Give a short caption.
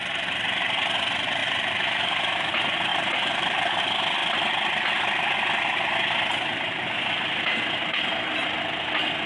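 Indonesian passenger train coaches rolling away on a curved track: a steady rumble of wheels on rail.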